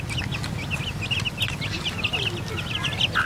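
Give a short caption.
A hen clucking while her chicks peep continuously, with scattered clicks and taps from beaks and muzzles feeding at a metal plate.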